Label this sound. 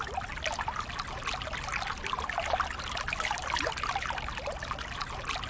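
water pouring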